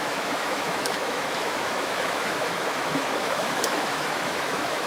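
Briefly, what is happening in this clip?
A shallow river running over rocks, a steady rushing of water.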